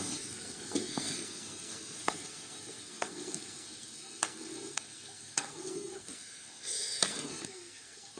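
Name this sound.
spatula stirring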